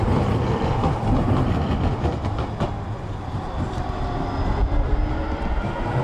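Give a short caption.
Warsaw tram running on its rails, heard from aboard: a steady rumble of wheels on track.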